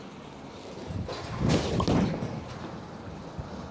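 A bowler's approach and release of a Radical Outer Limits bowling ball: a building scuff, then a single sharp thud about two seconds in as the ball lands on the lane, followed by a fading rumble of it rolling away.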